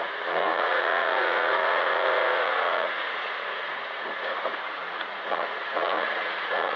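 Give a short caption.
Steady in-cabin noise of a rally car with its engine running at low revs, with a faint constant tone.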